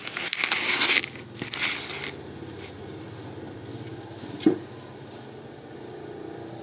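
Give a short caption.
Plastic handling noises: scraping and rustling as a white phone and a USB memory-card reader are picked up and moved on a desk.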